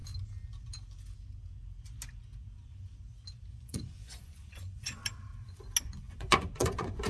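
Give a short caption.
Hard plastic trim and metal seatbelt hardware clicking, knocking and rattling as hands work them into place inside a car's rear quarter.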